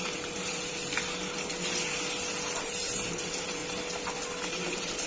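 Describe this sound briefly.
Mutton masala gravy in a nonstick pan sizzling and bubbling quietly while a silicone spatula stirs it.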